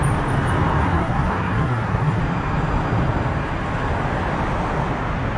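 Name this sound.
traffic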